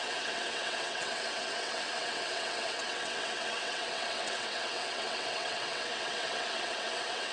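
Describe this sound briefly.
Wood lathe running steadily with a constant whir as it spins a turned pepper mill piece.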